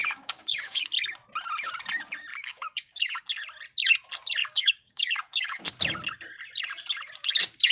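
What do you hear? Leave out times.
A flock of budgerigars chattering: many quick, high chirps and squawks overlapping without a break, with a few dull knocks now and then.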